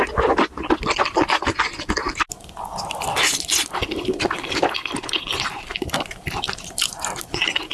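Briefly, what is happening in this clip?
Close-miked eating sounds, sped up: spicy instant noodles slurped and chewed wetly.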